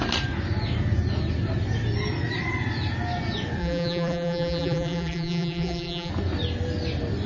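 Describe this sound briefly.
Birds calling in the background.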